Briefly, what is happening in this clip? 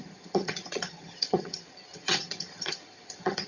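Irregular sharp knocks and clicks as kitchen tools are handled and set down: a plastic gujia mould and a wooden rolling pin on a round rolling board.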